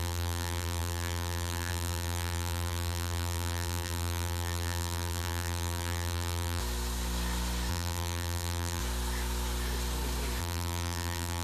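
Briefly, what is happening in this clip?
Vibratory bowl feeder and linear track of a small-tube feeding machine running: a steady electric buzz, with faint scattered clicks of the plastic tubes and the pneumatic pick-up head.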